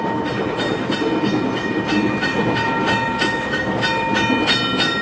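Disneyland Railroad steam train rolling along the track, its wheels clacking over the rail joints about three times a second, with a steady rumble. Several high, steady ringing tones come and go over the clacking.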